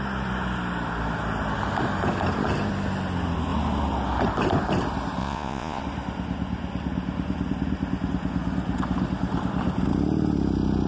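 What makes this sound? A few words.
motorcycle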